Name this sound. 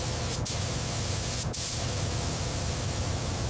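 spray gun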